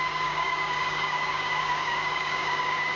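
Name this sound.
motorcycle engine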